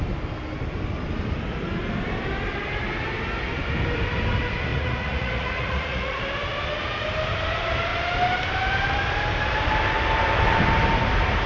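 Jet airliner's turbofan engines spooling up: a whine with several tones that rises slowly and steadily in pitch and levels off near the end, growing louder over a low rumble.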